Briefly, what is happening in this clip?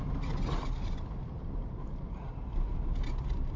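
Truck driving on a dirt road, heard from inside the cab: engine hum and the rumble of tyres on the dirt, with a few clicks and rattles.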